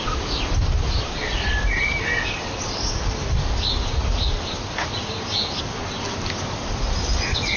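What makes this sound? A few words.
birds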